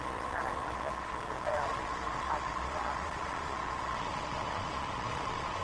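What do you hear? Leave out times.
Steady hum of an idling vehicle engine, with indistinct voices in the background; the background changes abruptly a few times.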